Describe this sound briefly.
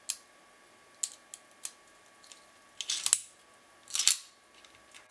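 Steel lock pick and tension wrench working the four pin tumblers of a Master Lock M40D disc padlock: scattered small metallic clicks and ticks, with a few louder scraping clicks from time to time.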